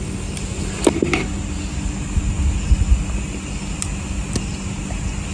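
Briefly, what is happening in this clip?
Stainless-steel tongs clinking against a metal wok a few times as chicken pieces are lifted out.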